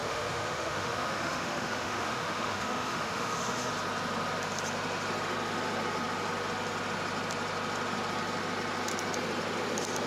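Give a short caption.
Kubota DR575 five-row combine harvester running steadily while cutting rice, heard from inside its cab: a constant low diesel engine hum under the steady whir of the machinery.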